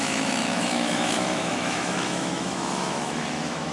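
Small 70 cc racing motorcycle engines running at speed as the bikes pass along the track, a steady buzzing engine note that dips slightly in pitch early on as the nearest bike goes by.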